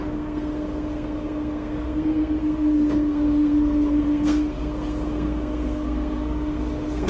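Tosa Kuroshio 9640 series diesel railcar slowing into a station and coming to a stop: a steady running hum over a low rumble, a little louder in the middle, with a few sharp clicks.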